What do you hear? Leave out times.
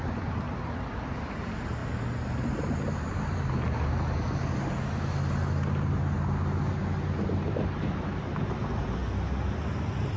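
Road traffic: cars driving past, with wind on the microphone.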